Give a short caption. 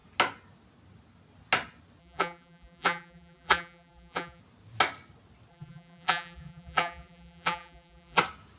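Sharp chopping strikes of a hand tool into a forest red gum log being shaped into a didgeridoo.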